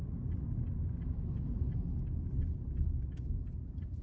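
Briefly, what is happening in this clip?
Low, steady rumble of a car's engine and tyres inside the cabin.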